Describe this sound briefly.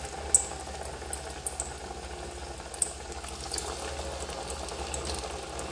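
Oat-coated potato croquettes deep-frying in a pot of hot oil: a steady sizzle with scattered pops and crackles.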